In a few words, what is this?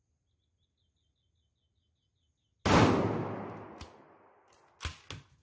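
rifle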